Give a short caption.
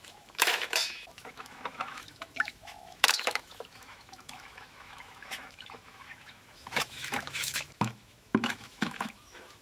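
Freshwater snails being washed by hand in a plastic bucket of water: irregular sloshing and splashing, with sharp clicks of shells knocking together.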